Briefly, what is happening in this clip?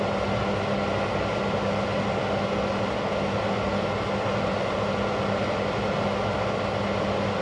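Steady machine hum: a constant low hum and a faint high whine over an even rushing noise, without a break.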